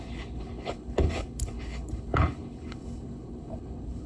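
Bare hand mixing and mashing a chermoula marinade in a plastic bowl: soft squishing and scraping, broken by two sharp knocks about a second apart.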